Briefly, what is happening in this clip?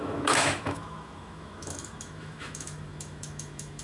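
Stand mixer with a dough hook kneading flour into dough: a few clicks and knocks.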